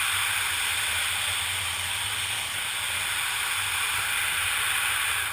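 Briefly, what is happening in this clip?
Steady wind rushing and buffeting over a helmet camera's microphone during parachute canopy flight, a continuous noisy rush with a low rumble underneath.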